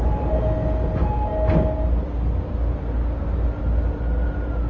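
E217 series train's door-closing chime, a repeating two-note tone, ending as the sliding doors shut with a knock about two seconds in. A faint rising and falling electric whine follows as the train starts to move, over a steady low rumble.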